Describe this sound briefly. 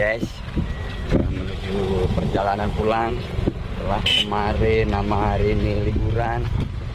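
People talking, over a steady low rumble.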